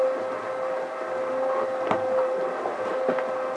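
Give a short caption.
Small electric drum cement mixer running with a steady hum. A steel shovel scrapes into a pile of sand and dumps loads into the drum: four short, sharp scrapes.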